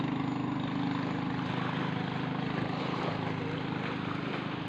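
Racing boat's stock-piston engine running at speed on a test run, a steady drone that slowly fades as the boat pulls away across the water.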